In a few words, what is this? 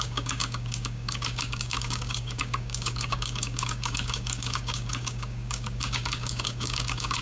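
mechanical keyboard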